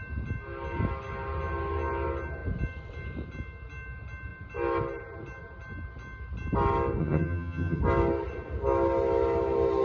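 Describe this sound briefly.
Grade-crossing warning bell ringing steadily while an Amtrak passenger train approaches.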